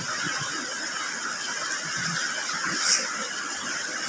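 Steady rushing of a shallow river running over rocks, with a short sharp hiss about three seconds in.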